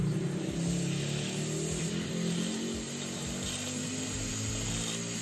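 A motor running with a low hum whose pitch shifts up and down.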